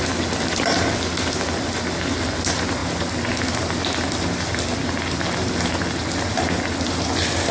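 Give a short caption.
A wheat-flour malpua deep-frying in hot ghee in a kadai: a steady, faint sizzle and bubbling of the fat around the batter. A few faint clicks are heard.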